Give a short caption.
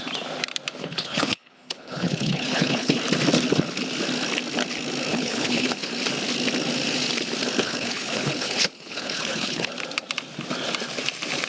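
YT Jeffsy mountain bike ridden down a dirt and leaf-covered forest trail: tyres rolling over the ground while the chain and bike rattle in quick clicks, with wind rushing over the action camera's microphone.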